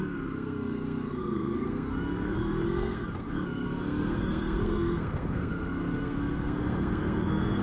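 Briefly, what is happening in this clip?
Motorcycle engine accelerating and revving: the pitch climbs in repeated runs through the gears.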